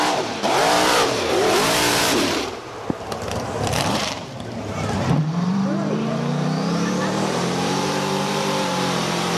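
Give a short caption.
Engines of modified mud-racing trucks revving hard as they launch down a mud track, one run after another.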